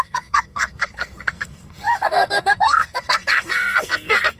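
High-pitched laughter: a quick run of short giggles for about two seconds, then longer squealing laughs that rise and fall.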